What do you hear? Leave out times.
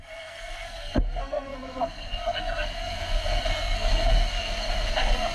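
An engine running steadily under the voices of a crowd of people.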